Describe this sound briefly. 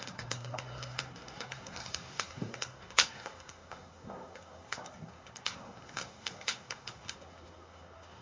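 Wood fire crackling in an adobe wood-burning stove, with irregular sharp pops.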